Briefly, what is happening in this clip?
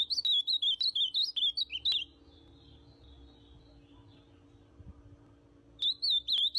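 Young male ultramarine grosbeak (azulão pardo) singing.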